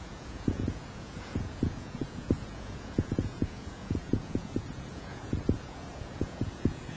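Soft, low thumps picked up by a clip-on microphone worn on the chest, several a second at uneven intervals, over a faint steady background.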